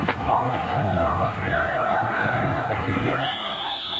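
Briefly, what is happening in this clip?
Players and coaches shouting and talking over one another at a football game, with no single voice clear.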